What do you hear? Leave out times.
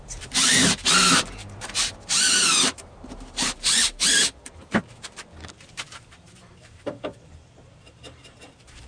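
A power drill drives screws through a metal lathe faceplate into a green log in several short bursts, each rising in pitch. Later a wood lathe runs steadily while a gouge cuts the spinning log.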